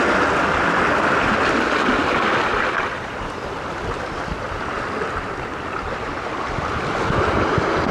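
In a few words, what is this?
ocean waves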